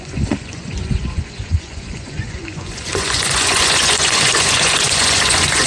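Small whole fish frying in hot oil in a metal tray: a steady sizzle full of small crackles that starts suddenly about three seconds in. Before it there are only faint low thumps.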